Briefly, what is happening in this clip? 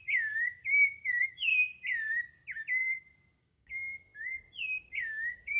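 Rufous-bellied thrush singing.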